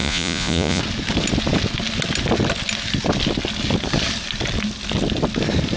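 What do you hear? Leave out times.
Wind buffeting the microphone of a camera on a mountain bike riding over gravel, over a low rumble of tyres on the loose surface. Frequent small clicks and knocks come from the bike rattling over stones.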